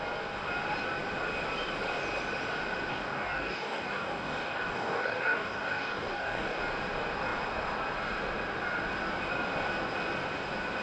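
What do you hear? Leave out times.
Airbus A350-900 jet engines (Rolls-Royce Trent XWB turbofans) running with a steady multi-tone whine over a broad rush on the takeoff roll.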